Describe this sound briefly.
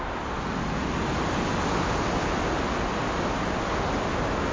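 Wind rushing over the microphone during a paraglider flight.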